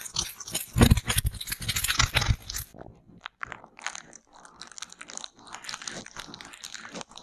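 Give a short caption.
Close-miked goose-feather ear-pick stick rubbing and scratching in the hole of a styrofoam mock ear, a dense crunchy crackling.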